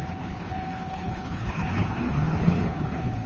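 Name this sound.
diesel engine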